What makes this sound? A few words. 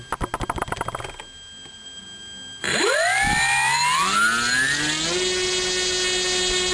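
electric motor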